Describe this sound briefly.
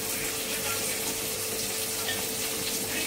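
A steady hiss with a constant low hum, and faint rustling and light clinks of chopped vegetables being tossed by hand in a steel bowl.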